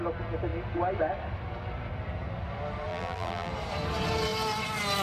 Castle Donington, UK - British Motorcycle Grand Prix 1999 ... 500cc ...
500cc motorcycle warm up ... Starkeys ... Donington Park ... one point stereo mic to minidisk ...
Derby, UK